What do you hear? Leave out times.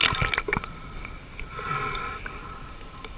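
Underwater sound of sea water moving and sloshing around a submerged action camera in the waves, with many irregular clicks and knocks.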